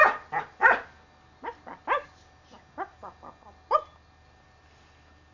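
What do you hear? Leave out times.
Standard schnauzer barking.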